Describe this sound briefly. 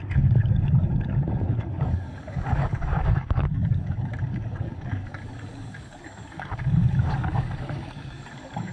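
Scuba diver breathing through a regulator underwater.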